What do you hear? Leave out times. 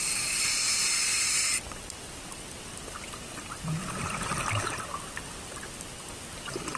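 A scuba diver's regulator during slow breathing.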